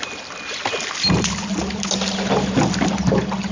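Steady low hum of a small boat's motor, starting about a second in.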